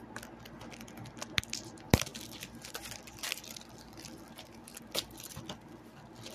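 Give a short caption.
Irregular clicks, crackles and crinkling of a plastic 4K Blu-ray case and its wrapping being handled, with a few sharp snaps.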